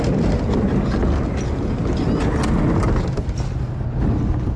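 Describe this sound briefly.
Plastic hull of a round Roundabout Watercraft one-person boat scraping and grinding along a concrete boat ramp as it is pushed into the water.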